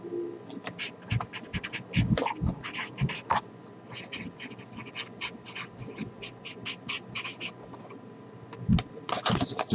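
A pen writing a name on a sticky-note pad: quick, irregular scratching strokes, with louder scraping and handling noise near the end.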